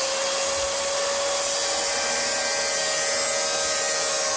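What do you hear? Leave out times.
Angle grinder with a cut-off disc cutting through stainless steel sheet.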